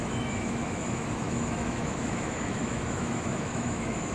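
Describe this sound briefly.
Shinkansen bullet train moving slowly along a station platform, a steady noise with a constant low hum and a high hiss.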